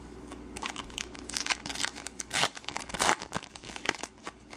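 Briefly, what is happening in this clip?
Wrapper of a 2013 Topps Mini baseball-card pack being torn open and crinkled by hand.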